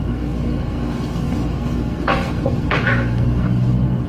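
Plastic gift bag rustling as it is untied and pulled open by hand, with two sharp crinkles a little over two seconds in, about half a second apart.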